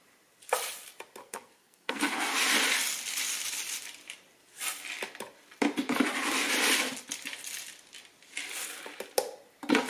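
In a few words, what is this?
pouring oats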